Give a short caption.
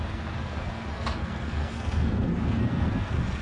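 Top Fuel dragster's supercharged V8 idling with a steady, deep rumble.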